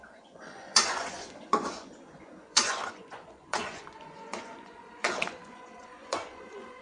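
A long-handled spoon stirring thin dal curry in a metal pot: about seven short scraping, sloshing strokes, roughly one a second.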